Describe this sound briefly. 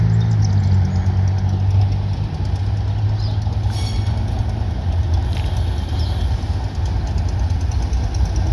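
Diesel locomotive hauling passenger coaches toward the listener, its engine running with a steady low drone and a few sharp clanks from the train. It grows gradually louder as it draws near.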